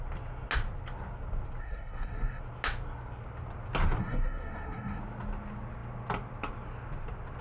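Sharp clicks of hand wire cutters snipping and working wires inside a VHS player being stripped for scrap, about six clicks spread unevenly over a low steady hum.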